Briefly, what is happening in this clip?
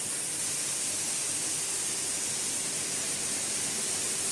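Steady, loud hiss of air from an automatic leaf spring painting line's spray booth and machinery, with a faint steady hum underneath.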